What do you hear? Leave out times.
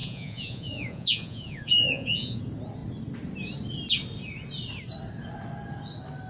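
Oriental magpie-robin singing: a continuous run of varied whistled phrases made of quick rising and falling notes and sharp chirps, with short pauses between phrases.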